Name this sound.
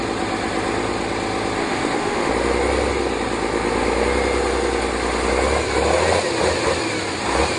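truck engine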